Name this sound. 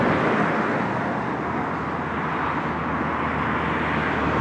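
road traffic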